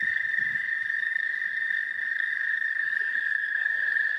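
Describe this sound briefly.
A chorus of toads trilling.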